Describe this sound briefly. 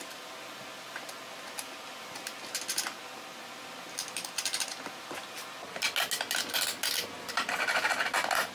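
Steel bolt, washers and nut clinking and scraping as they are fitted by hand through a plywood panel, in short irregular bursts with quiet gaps between.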